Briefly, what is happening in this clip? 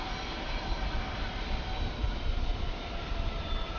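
Boeing 767-400ER's twin General Electric CF6 turbofans at takeoff thrust as the jet rolls away down the runway: a steady, deep rumble with faint whining tones above it.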